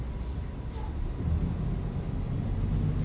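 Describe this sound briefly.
Inside a city bus.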